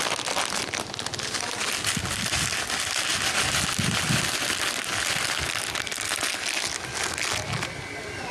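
Close, dense crinkling and crackling, like material being crumpled or handled, for about eight seconds, then dying down to a faint steady high tone near the end.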